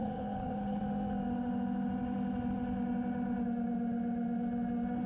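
FPV quadcopter's electric motors and propellers whining steadily at a near-constant throttle, with two close pitches from the motors running at slightly different speeds.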